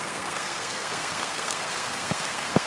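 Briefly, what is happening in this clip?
Steady rain falling.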